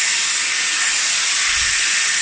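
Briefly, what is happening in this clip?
Dyson Airwrap with its soft smoothing brush attachment running on full heat and full speed: a steady rush of blown air with a faint high whine, brushed through hair, with a few soft knocks from handling.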